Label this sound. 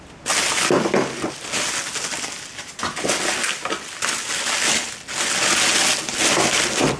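bubble wrap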